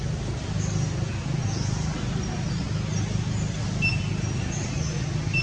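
Steady low engine hum with short, high bird chirps scattered throughout.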